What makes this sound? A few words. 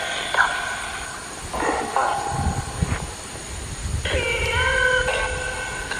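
spirit box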